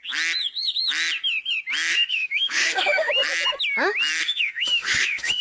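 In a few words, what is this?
duck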